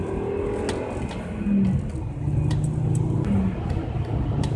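Volvo car's engine and tyre noise on a wet track, heard from inside the cabin while lapping; the engine note gets louder about halfway through as the car accelerates. Scattered sharp ticks sound over it.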